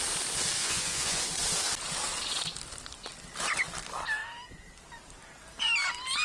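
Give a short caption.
Dry bamboo leaves crackling and rustling under someone crawling over them.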